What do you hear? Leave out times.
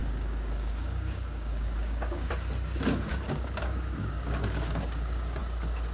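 Backhoe loader's diesel engine running steadily under load while its hydraulic digging arm works.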